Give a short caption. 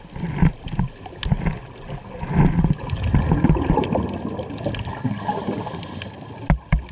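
Scuba diver's breathing recorded underwater.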